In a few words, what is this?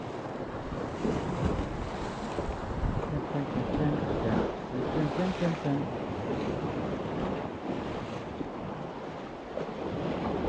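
waves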